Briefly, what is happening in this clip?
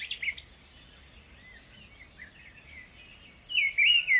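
Birdsong.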